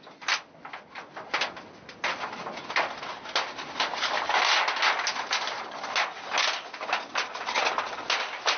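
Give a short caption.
Thin titanium sheet of a roll-up tent-stove chimney flue rattling, crinkling and clicking as it is handled and rolled into a pipe, with several louder rushes of flexing metal.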